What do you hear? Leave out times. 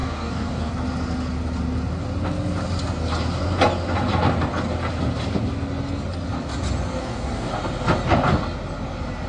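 Diesel engines of JCB tracked excavators running under load while they dig and load earth into a tipper truck: a steady low drone, broken by a few sharp knocks.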